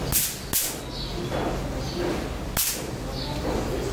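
Akari 103MSL electric mosquito racket zapping insects on its high-voltage mesh: sharp cracks as they touch the live grid. Three come in quick succession in the first second, and another comes about three seconds in.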